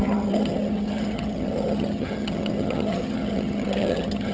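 Mountain bike rolling over a dirt trail as heard from an on-bike action camera: tyre rumble and small rattles and clicks from the bike, over a steady low hum.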